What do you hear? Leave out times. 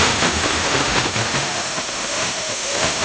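Pneumatic right-angle die grinder with a small abrasive disc grinding an iron casting.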